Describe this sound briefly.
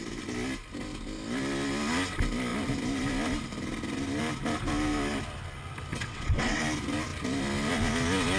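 Yamaha YZ250 two-stroke motocross bike's engine revving up and down as it is ridden along a dirt track, its pitch rising and falling with the throttle, with sharp knocks now and then from the bike over bumps.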